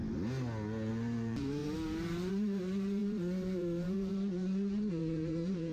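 Green Kawasaki dirt bike's engine running hard on a motocross lap. The revs drop sharply at the start and climb again, then hold with a few sudden steps in pitch.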